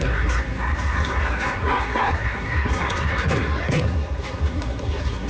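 Boardwalk tram horn sounding a quick run of short toots about one and a half seconds in. Underneath is the low rumble of the moving tram, with a few sharp knocks.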